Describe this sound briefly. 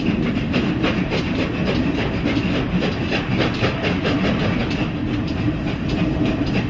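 Steam-hauled train on the move, heard from a carriage window right behind the locomotive: a quick, steady run of beats over a continuous rumble.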